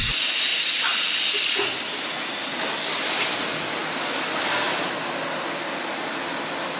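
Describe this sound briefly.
Horizontal machining center at work.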